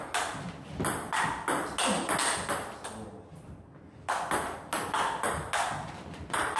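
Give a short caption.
A table tennis rally: the ball clicking sharply off the rubber-faced paddles and bouncing on the table in quick alternation.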